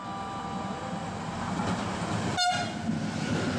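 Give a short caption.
Freight wagons rolling past with steady wheel and rail noise.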